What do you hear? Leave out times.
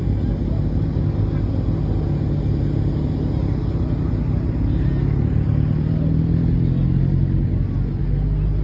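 Low, steady rumble of car engines idling, with a crowd of people talking over it.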